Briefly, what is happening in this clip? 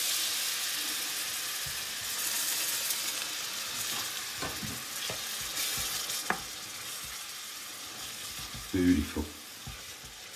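Diced onions and ginger-garlic paste sizzling in a hot aluminium frying pan, with a few light knocks of a wooden spoon stirring against the pan. The sizzle quietens gradually as a little base gravy is added to keep the paste from catching.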